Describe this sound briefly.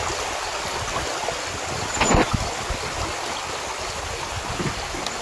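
Steady rush of flowing stream water.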